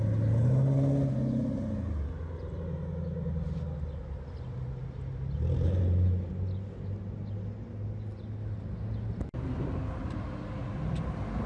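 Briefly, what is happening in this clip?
Sports car engines accelerating hard on a city street, their notes climbing through the revs in several separate runs, one rising and falling as a car passes; a few runs cut off suddenly.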